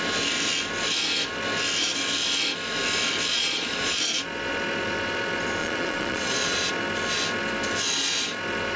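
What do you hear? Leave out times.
Axminster wood lathe running with a steady hum, while a hand-held turning chisel cuts a spinning wooden blank. The scraping, hissing cut comes and goes repeatedly as the tool is pressed in and eased off.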